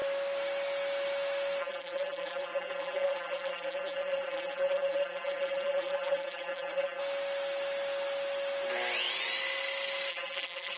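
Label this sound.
miter saw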